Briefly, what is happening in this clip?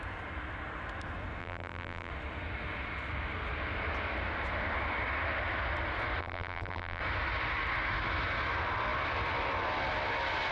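Antonov An-124-100's four Progress D-18T turbofans at takeoff thrust during the takeoff roll.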